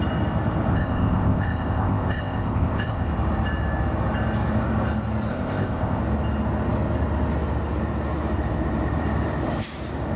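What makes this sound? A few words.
freight train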